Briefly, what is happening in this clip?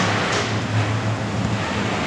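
Snack frying and seasoning line running: a steady motor hum under a rain-like hiss.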